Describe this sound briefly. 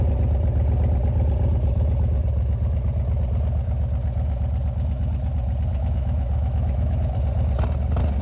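Harley-Davidson Dyna FXDB's stock 103 cubic inch V-twin idling steadily through a Bassani exhaust.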